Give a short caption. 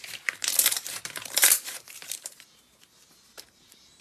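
Hands squeezing, pressing and kneading clear slime.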